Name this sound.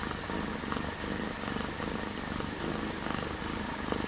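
cat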